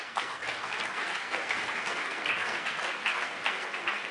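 Audience applauding, many people clapping together.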